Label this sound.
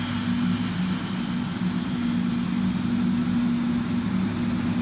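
jet airliner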